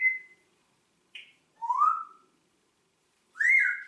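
Congo African grey parrot giving a run of about five short whistled calls with gaps between them, several sliding upward in pitch.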